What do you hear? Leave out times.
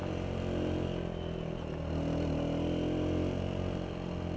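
Motorcycle engine running on the move, its note rising and falling in pitch several times as the rider works the throttle and gears.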